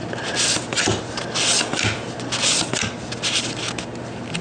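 2012 Topps Gypsy Queen baseball cards being flipped through one at a time from a freshly opened pack. Each card slides off the stack with a short papery flick, about one a second, with light rubbing of cardstock in between.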